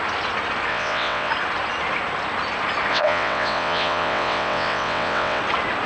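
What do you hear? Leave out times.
Water in a garden bird bath stirred by a blackbird standing in it: a few small, sharp water plinks.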